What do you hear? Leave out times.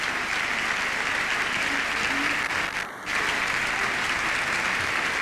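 Large theatre audience applauding steadily.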